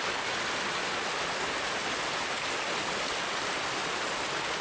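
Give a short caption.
A steady, even rushing hiss like heavy rain or falling water.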